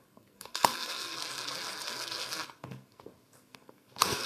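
Small electric screwdriver whirring in two runs, one of about two seconds and a shorter one near the end, driving screws into the clock case.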